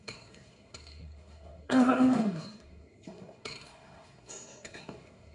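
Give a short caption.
Metal spoons clinking and scraping on ceramic plates during a meal, in irregular sharp clicks.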